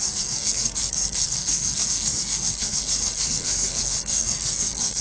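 Fishing reel's drag giving line to a running white sturgeon, a continuous high-pitched rasping buzz of rapid ticks.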